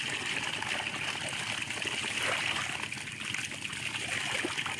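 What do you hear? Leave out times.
A stream of water pouring steadily through a gap in a mud bank and splashing down into a woven bamboo basket full of small fish.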